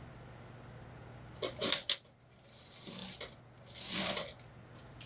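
Suit-trouser cloth rustling and sliding across a sewing machine bed as it is handled, in two short swells after a few sharp clicks about a second in, over a steady low hum.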